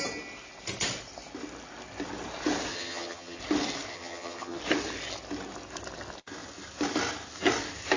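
Silicone spatula stirring wet upma (semolina with vegetables) in a nonstick pan just after hot water has gone in, in repeated short wet scraping strokes as the semolina takes up the water. A sharp knock right at the start.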